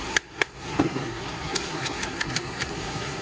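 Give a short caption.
A steady motor-like drone with many small metallic clicks and scrapes over it, from hand-tool work on a steel centre shutter lock case.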